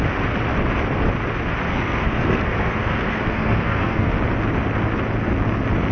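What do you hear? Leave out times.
Wind rushing over the microphone of a vehicle driving along a highway, mixed with steady road and engine noise.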